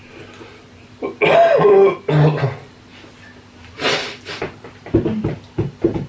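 A person coughs a couple of times, loud and throaty, followed by a short breathy burst. Then a metal fork clicks against a ceramic plate several times in quick succession.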